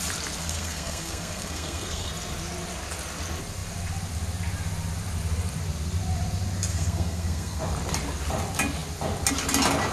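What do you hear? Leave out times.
Moong dal fritters deep-frying in hot oil in a steel kadai: a steady sizzle over a low hum.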